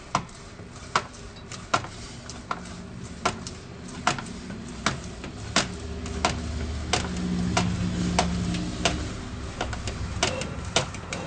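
Spätzle grater in use: its plastic hopper is slid back and forth along the steel grater, giving a sharp click at each end of the stroke. The clicks come about once every second at first and quicken near the end. A low steady hum rises underneath in the middle.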